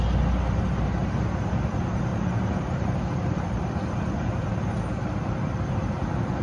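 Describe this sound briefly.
Mack MRU garbage truck's diesel engine running steadily with a low hum.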